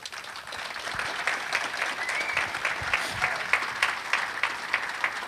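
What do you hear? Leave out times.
Congregation applauding.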